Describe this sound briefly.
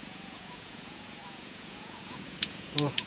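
Night insect chorus: a steady, finely pulsing high trill, with a few faint short calls and clicks over it.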